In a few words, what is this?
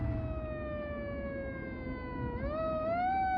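siren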